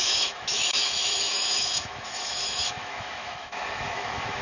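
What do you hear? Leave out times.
Wood lathe running with a steady motor hum while a hand-held chisel scrapes into a spinning mahogany vase blank.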